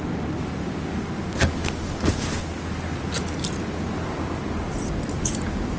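A steady low hum with a couple of soft knocks about two seconds in, then short bursts of light metallic clinking and jingling twice.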